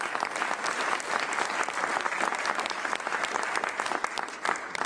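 Audience applauding: steady, dense clapping that begins to thin out near the end.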